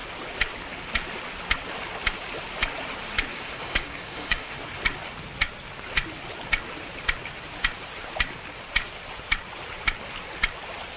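Sharp, regular ticking, about two ticks a second, over a steady hiss.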